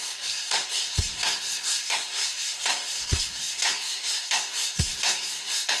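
Rhythmic percussion beat: quick scratchy, shaker-like strokes about four a second, with a deep thump every second or two.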